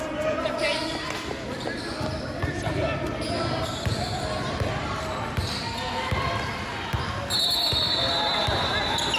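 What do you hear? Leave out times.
Basketball bouncing on a hard court amid indistinct voices of players and spectators, echoing in a large hall.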